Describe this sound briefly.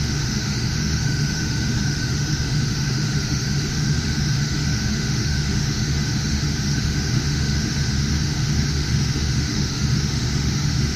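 Steady whoosh of many cooling fans on GPU cryptocurrency mining rigs, a low hum with a thin constant whine above it.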